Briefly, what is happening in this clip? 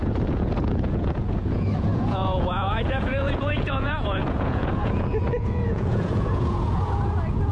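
Ride on the Slinky Dog Dash roller coaster: wind buffeting the microphone over the rumble of the moving train.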